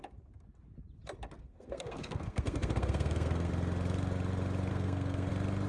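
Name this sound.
lawn mower engine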